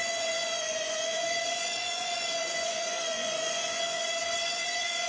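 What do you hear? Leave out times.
Electric ducted fans of a radio-controlled F-35 STOVL model jet running at hover power: a loud, steady, high-pitched whine over a rush of air, its pitch wavering slightly.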